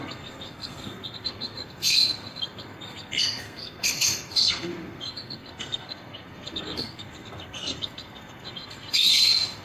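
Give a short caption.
Baby chicks peeping.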